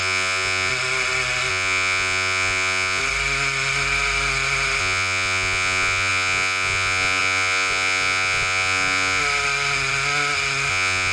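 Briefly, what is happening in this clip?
Two big Stihl two-stroke chainsaws, an 880 and an 084, powering either end of one 87-inch bar on a dual-ended chainsaw mill. They run steadily at high revs under load as the chain rips lengthwise through a beech log.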